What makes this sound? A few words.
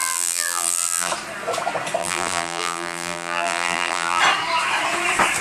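kitchen faucet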